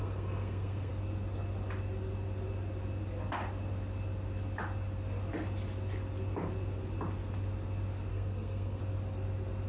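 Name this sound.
hum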